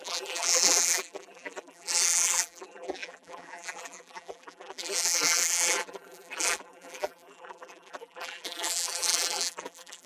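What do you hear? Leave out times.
A person slurping and chewing a mouthful of instant noodles.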